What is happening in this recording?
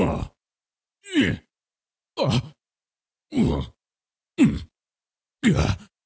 Man Hurt Noises
A man, attacked by a large spider. Or two.
man, male